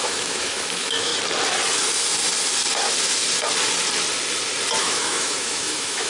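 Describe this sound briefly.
A metal spoon stirs and scrapes chicken mince and peas in a steel pot, with scattered clinks and knocks against the pot.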